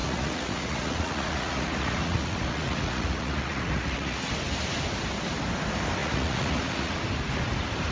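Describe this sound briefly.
Surf breaking and washing up a sandy beach in slow, repeated swells, with gusty wind rumbling on the microphone.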